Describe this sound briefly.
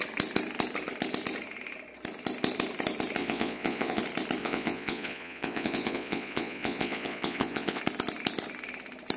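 Small single-cylinder spark-ignition engine running, firing as a rapid, uneven string of sharp pops that drops out briefly a few times.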